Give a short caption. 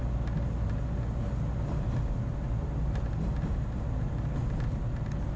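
Inside a moving electric train: the running gear gives a steady low rumble, and a thin steady hum runs on top of it. The train is the Echigo Tokimeki Railway express made up of ex-JR Nanao Line cars.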